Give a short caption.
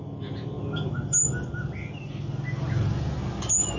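A small songbird.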